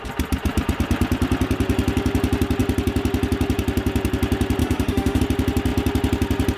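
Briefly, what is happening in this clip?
Kohler 12 hp single-cylinder engine running on the bench on its first test run after a rebuild, with steady, even firing.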